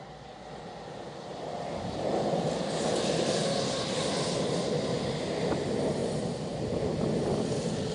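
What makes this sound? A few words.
train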